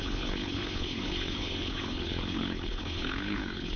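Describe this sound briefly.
Suzuki sport quad's single-cylinder four-stroke engine running under throttle while riding, heard from the rider's helmet.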